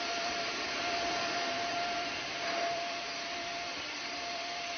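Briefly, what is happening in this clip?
600 W upright 2-in-1 stick vacuum cleaner running steadily with a constant whining tone as its floor head sucks up corn flakes from a tiled floor.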